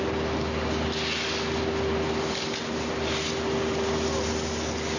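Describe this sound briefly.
Slalom skis scraping and hissing on groomed snow in short bursts as a skier carves turns through the gates, with a few sharp knocks like gate poles being struck. Under it, a steady loud machinery hum.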